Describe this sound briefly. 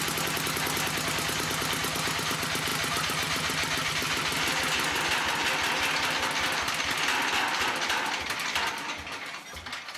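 22 HP single-cylinder diesel engine of a pellet mill started on its electric starter, catching at once and running with a fast, steady, thudding firing beat.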